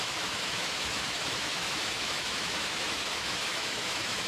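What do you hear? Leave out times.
Small waterfall pouring over a rock ledge into a plunge pool: a steady rush of falling water.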